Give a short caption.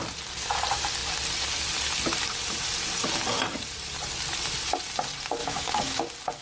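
Diced pork frying in oil in a nonstick pan: a steady sizzle.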